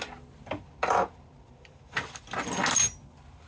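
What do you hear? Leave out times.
Axminster mini metal lathe running steadily with a motor hum and a faint high whine.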